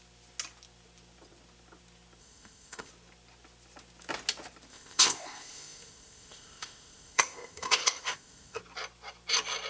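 Steel parts clicking, clinking and scraping as the hex die holder handle is pulled out of and slid back into the steel MT2 taper guide seated in a mini lathe tailstock. A few light clicks at first, then a cluster of short metal scrapes and clinks from about halfway through, busiest near the end.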